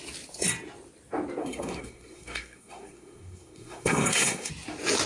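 A hand mixing maize flour and water in a metal pan, fingers rubbing and scraping the crumbly dough against the metal. The scraping is soft and scattered at first, then louder from about three and a half seconds in.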